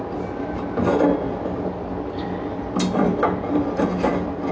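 Wrench scraping and clicking on metal as nuts are worked loose on the back of a steel wood stove, in short irregular bursts over a steady low hum.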